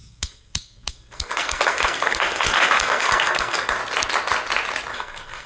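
Hand clapping: a few separate claps about three a second, then from about a second in, fuller applause from a group builds and fades away near the end.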